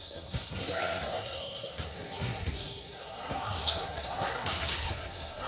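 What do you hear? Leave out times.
A basketball bouncing on a concrete gym court, short sharp knocks among indistinct voices echoing in a large hall.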